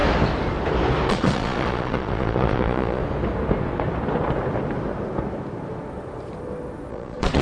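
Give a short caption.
Aerial firework shells bursting over a lake.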